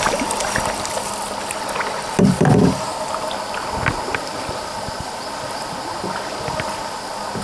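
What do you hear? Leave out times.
Canoe being paddled on a calm river: quiet paddle strokes through the water, with scattered short knocks against the canoe.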